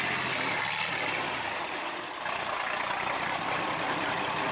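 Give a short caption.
Diesel engine of an IFA L60 4x4 trial truck running.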